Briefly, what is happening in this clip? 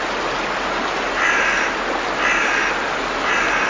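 Water rushing steadily over the Siegwehr, a weir on the river Sieg.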